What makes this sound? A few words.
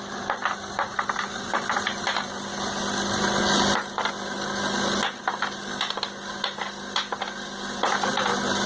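bowl feeder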